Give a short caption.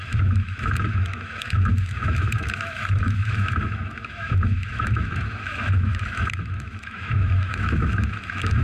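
Water rushing along the hull of a racing rowing eight under way, with wind on the bow-mounted microphone.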